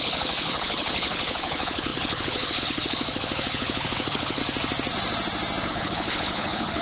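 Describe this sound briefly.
Engine-driven homemade circular saw bench running steadily, its large blade ripping lengthwise through a log of jowar (johar) wood.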